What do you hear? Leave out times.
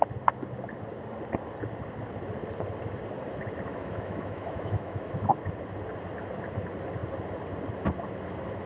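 Heavy rain and strong wind beating on an outdoor webcam: raindrops striking the camera and its built-in microphone as sharp, irregular ticks over a steady rush of wind and rain.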